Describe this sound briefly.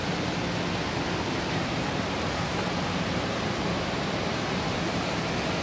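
Steady rushing background noise of a large glass-roofed indoor atrium, even from low to high pitches with a faint low hum underneath and no distinct events.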